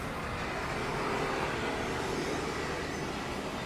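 Distant Airbus A350 jet engines (Rolls-Royce Trent XWB) at takeoff power, a steady rushing noise with a low rumble that swells slightly about a second in.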